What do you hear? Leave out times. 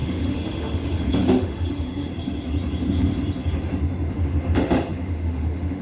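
Train wheels running on track: a steady low rumble.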